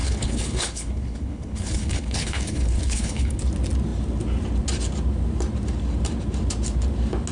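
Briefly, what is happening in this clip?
Hands handling a foam model float wrapped in blue painter's tape: scattered clicks, rustles and short tearing noises as the tape is picked at and pressed down, over a steady low hum.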